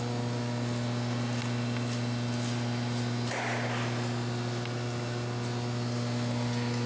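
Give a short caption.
A steady low drone with a set of higher overtones that come and go slowly.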